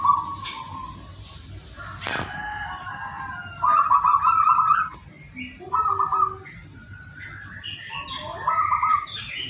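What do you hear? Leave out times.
Zebra dove (perkutut) cooing.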